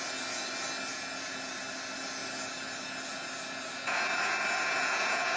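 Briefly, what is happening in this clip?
Hand-held craft heat gun blowing steadily while it dries stencilled white primer paste.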